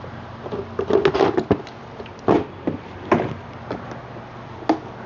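Plastic engine cover of a Honda BF2.3 outboard being set back in place and latched: a cluster of light knocks and rattles about a second in, then a few single sharp clicks.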